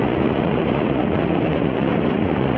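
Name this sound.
wind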